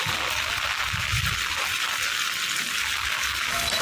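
Steady hiss of heavy rain falling on wet pavement. Near the end there are a couple of sharp clicks from a camera shutter.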